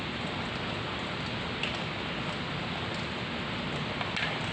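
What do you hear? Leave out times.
Tap water running in a thin, steady stream and splashing into a pot and sink, with small scattered ticks of handling.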